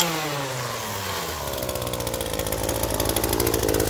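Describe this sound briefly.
Small gas engine of a landscaper's lawn equipment running.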